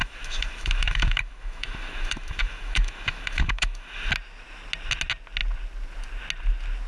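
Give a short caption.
Downhill mountain bike riding fast down a dirt trail: a dense, constant rattle and clatter of the bike over bumps and tyres crunching on dirt and gravel, over a low wind rumble on the microphone.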